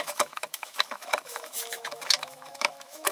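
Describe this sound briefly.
Dense, irregular clicks, knocks and rattles as the heater blower housing is worked and pressed into its opening in the car's cowl.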